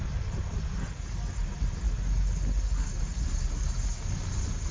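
Wind buffeting a phone microphone in a low, fluctuating rumble, over a steady high hiss of rain falling on wet pavement.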